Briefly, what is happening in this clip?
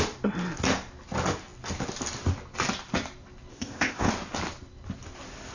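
Cardboard box and paper packaging being opened and rummaged through: irregular rustling and crinkling, with several louder, sharper bursts.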